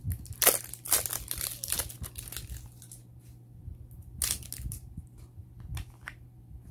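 Plastic wrapping crinkling and tearing as it is peeled off a small acrylic cosmetic cream jar. It comes in irregular bursts, busiest in the first two seconds and again about four and a half seconds in.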